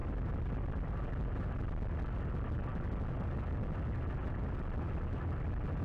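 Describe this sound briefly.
Motor vehicle engines idling in stopped traffic: a loud, steady low rumble.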